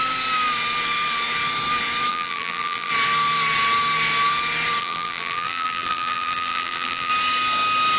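Air-powered angle grinder with an abrasive disc spinning up sharply and then running with a steady high whine while grinding down a butt weld on steel plate. Its pitch rises when it is lifted off the metal a little under five and a half seconds in, and drops again as it bites back into the plate about a second before the end.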